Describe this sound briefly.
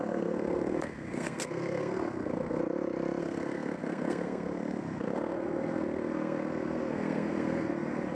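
Dirt bike engine running and revving up and down as the bike rides a bumpy dirt trail, with clattering and scraping from the bike.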